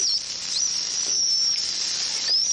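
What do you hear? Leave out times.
Bottlenose dolphins whistling.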